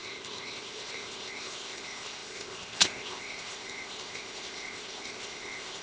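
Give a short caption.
K'nex plastic gear transmission running off its small electric motor: a steady whir and hum of plastic gears with a soft, regular ticking.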